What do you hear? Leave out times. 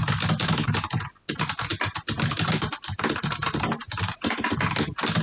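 Rapid typing on a computer keyboard.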